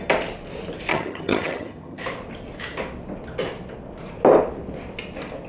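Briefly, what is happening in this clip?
Metal spoons clinking and scraping against ceramic soup bowls as several people eat, in irregular short chinks, with one louder clink late on.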